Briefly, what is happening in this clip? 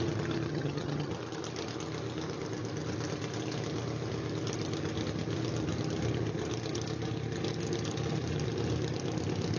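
Harley-Davidson V-Rod Destroyer drag motorcycles' V-twin engines running steadily.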